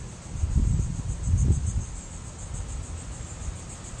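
Insects trilling steadily, a high, finely pulsing buzz, with a low rumble on the microphone between about half a second and two seconds in.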